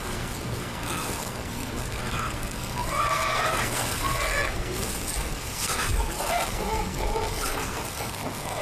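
Chickens clucking in short calls that come and go, busiest about three to four seconds in, with a single sharp tap near the end.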